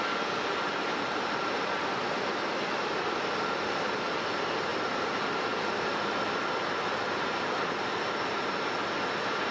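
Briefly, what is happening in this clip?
Jet airliner's engines running at a steady level: an even rushing noise with a steady high whine, neither rising nor falling.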